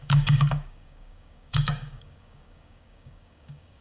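Computer keyboard keystrokes: a quick run of about five key presses in the first second, then a single press a little before the middle.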